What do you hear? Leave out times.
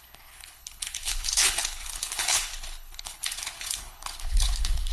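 Foil wrappers of Panini Elite Extra Edition baseball card packs being torn open and crinkled by hand, in repeated bursts.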